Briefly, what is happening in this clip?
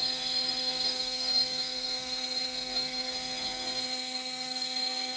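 CNC router spindle milling 6061 aluminium plate with a small end mill: a steady high whine over continuous cutting noise, here running a spring pass, a light repeat finishing cut along the part's profile.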